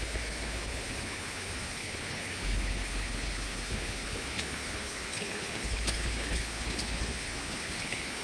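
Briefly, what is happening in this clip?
Rushing water of a swollen monsoon stream.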